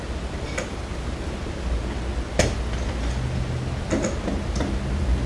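A few faint, sparse clicks and taps of a small screwdriver and metal terminal hardware as a wire is fastened to a screw terminal of a Square D drum switch, over a low hum.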